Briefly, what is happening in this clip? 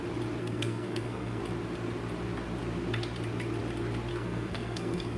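Fireplace crackling: scattered, irregular small pops and clicks over a steady low hiss and hum.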